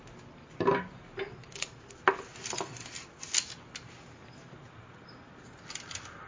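Stainless wire cooling rack being set down and shifted on a wooden board: a run of light metallic clinks and knocks over about three seconds. A brief crinkle of parchment paper comes near the end as the buns on the sheet pan are handled.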